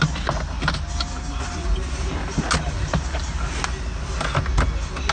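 Scattered light clicks and knocks of plastic car interior trim being handled, as a kick panel held by pop clips is worked loose and pieces are set down on a rubber floor mat, over a low steady hum.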